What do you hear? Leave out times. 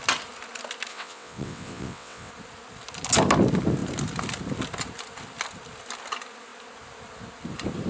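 Honeybees from a large, exposed colony buzzing steadily in the air around the opened wall. Several bunches of sharp knocks and wooden creaks come and go as boards are pried off the wall.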